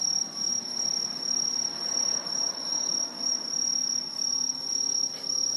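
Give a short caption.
A chorus of many aomatsumushi (Truljalia hibinonis, green tree crickets) singing together in the trees: a continuous high-pitched trilling that swells and fades in quick pulses as the calls overlap.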